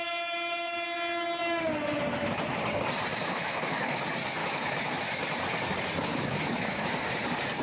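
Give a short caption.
Express train's horn sounding as the train approaches at speed.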